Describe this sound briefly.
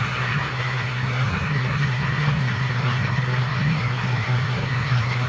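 Claas Dominator 58 combine harvester's diesel engine running steadily as the machine works, a constant low hum.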